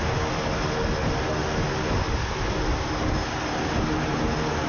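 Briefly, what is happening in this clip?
Single-engine propeller jump plane running on the ground, a steady engine and propeller drone.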